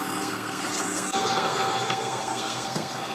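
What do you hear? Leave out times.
Vehicle engines idling.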